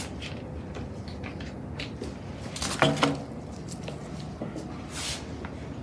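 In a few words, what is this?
packaging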